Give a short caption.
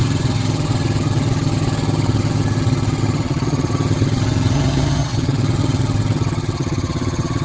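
A small engine running at a steady speed, an even drone that does not change.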